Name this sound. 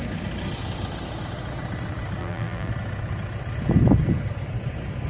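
train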